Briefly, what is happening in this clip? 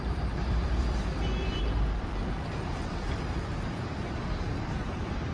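Steady low rumble of road traffic and vehicle engines.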